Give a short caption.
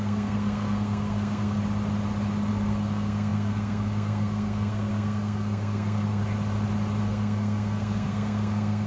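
Steady drone of a Cessna 182T's six-cylinder Lycoming engine and propeller heard inside the cabin, holding one unchanging pitch at approach power.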